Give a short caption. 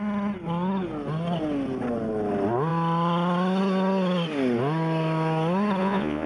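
Losi 5ive T fifth-scale RC truck's two-stroke gas engine, revving up and down over and over as it is driven, its pitch rising and falling with the throttle.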